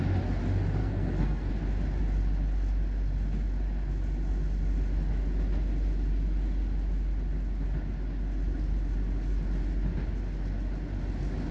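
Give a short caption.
Moderus Alfa low-floor tram running along the track.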